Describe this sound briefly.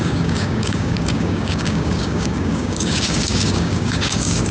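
Light clicks and scrapes of small tools against the small metal parts of a fuel pump being taken apart by hand.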